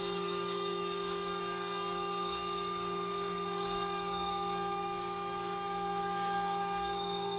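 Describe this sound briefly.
CNC router spindle running with its bit milling a tenon in a wooden beam.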